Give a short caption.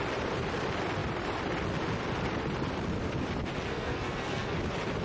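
Steady wind rushing over the microphone of a camera on a moving bicycle, a heavy, low rush with no let-up.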